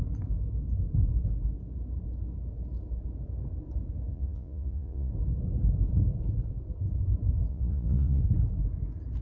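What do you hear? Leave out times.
Road noise inside a car creeping along a wet street: a low rumble from the engine and tyres that swells and eases, with scattered light ticks.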